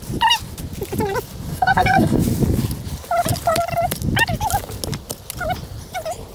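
Farmyard fowl calling: a string of short, wavering calls, some held briefly on one pitch. Scattered clicks and a low rustling noise sound alongside them.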